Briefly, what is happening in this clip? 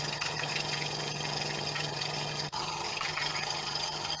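Cheddar Models Mk.1 Pipit model steam engine, a small single-cylinder oscillating engine, running steadily on steam from its boiler.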